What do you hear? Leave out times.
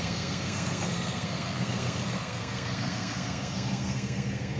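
Cummins ISX diesel engine of a bobtail International semi tractor running steadily at low revs as the truck is driven slowly past.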